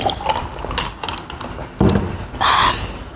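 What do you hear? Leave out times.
Iced cola sipped from a glass mason jar, the liquid and ice moving, with small clicks throughout.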